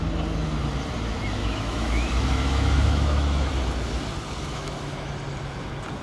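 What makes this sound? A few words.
bus engine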